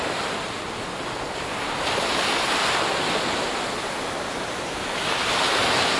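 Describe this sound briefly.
Small ocean waves breaking on a sandy beach and washing up the shore.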